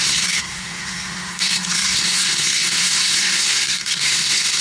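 Handheld rotary tool running with a steady motor whine, its small grinding bit grinding down the crimped axle end of a diecast toy wheel, really loud. The high grinding noise drops away for about a second shortly after the start, then comes back.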